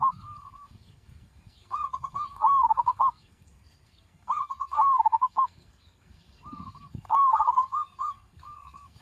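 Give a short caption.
Zebra dove (perkutut) cooing.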